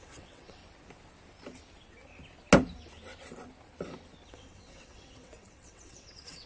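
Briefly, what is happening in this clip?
Knife scaling a para fish (trevally) on a wooden board.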